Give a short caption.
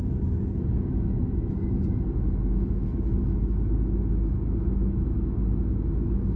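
Cabin noise of a Boeing 737 MAX 8 on the ground beside its CFM LEAP-1B engine.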